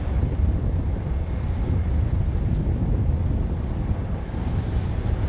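Airbus A321 jet engines at takeoff power during the takeoff roll, a steady deep roar, mixed with wind rumbling on the microphone.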